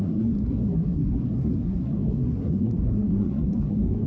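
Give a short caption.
Boeing 737 jet airliner during takeoff: a loud, steady low rumble of engines and airflow that holds level throughout.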